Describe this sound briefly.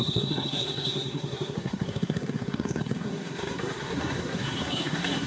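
Busy street traffic with motor scooters and motorcycles passing close, their small engines running with a rapid putter.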